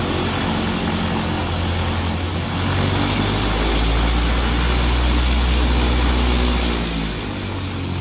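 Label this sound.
airplane engine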